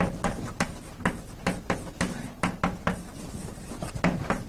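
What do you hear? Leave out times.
Chalk on a blackboard as a sentence is handwritten.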